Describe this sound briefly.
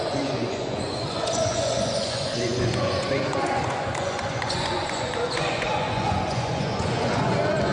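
Basketball game on a hardwood court in a large gym: the ball bouncing, with indistinct voices of players and spectators throughout.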